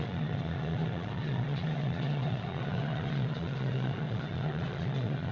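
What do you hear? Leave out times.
Interior running noise of a Siemens Modular Metro electric train travelling on elevated track: a steady low hum over an even rumble of wheels on rail.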